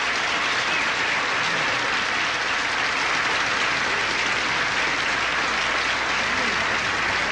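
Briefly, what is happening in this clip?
Large audience applauding steadily, a dense, even clapping.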